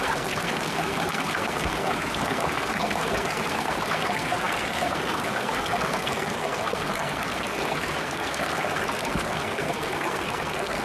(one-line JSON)
{"title": "Bubbling streams amongst granite rocks, Baie-des-Rochers, QC, Canada - Bubbling streams amongst granite rocks", "date": "2021-10-25 13:22:00", "description": "The small river that meets the St Lawrence at the Baie des Rochers. Two mics suspended just above the water surface were moved slowly to bring out the infinite number of different ripples and eddies present.", "latitude": "47.95", "longitude": "-69.81", "altitude": "15", "timezone": "America/Toronto"}